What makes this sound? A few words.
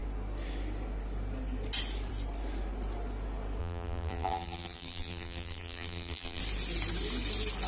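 frying onion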